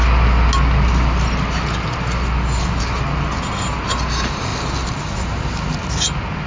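Steady outdoor hiss with a low wind rumble on the microphone, broken by a few short sharp clicks, the loudest about five and a half seconds in.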